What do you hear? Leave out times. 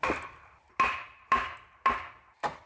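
Axe chopping wood.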